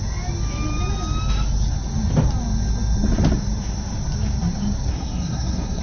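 Cabin of a Mercedes-Benz Citaro G articulated diesel bus under way: steady engine and road rumble with a faint rising whine a second or so in, and two sharp knocks or rattles in the middle.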